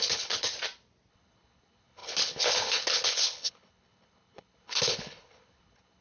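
A springer spaniel with a chew stick in its mouth making three bursts of rapid, crackly clicking, each about one to one and a half seconds long.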